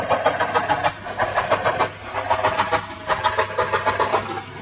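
Chef's knife chopping fresh parsley and dill on a bamboo cutting board: quick runs of blade taps on the wood, about eight a second, with brief pauses between runs. The chopping stops shortly before the end.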